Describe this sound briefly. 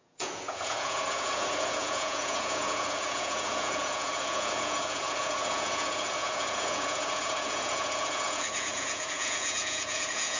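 Woodworking band saw switched on with a sudden start and running steadily.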